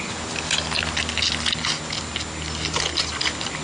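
Five-week-old Otterhound puppies suckling from their dam: a run of quick, irregular smacking clicks.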